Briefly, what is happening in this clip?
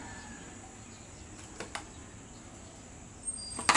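A Belgian Malinois snapping at and biting a plastic bottle dangling on a string.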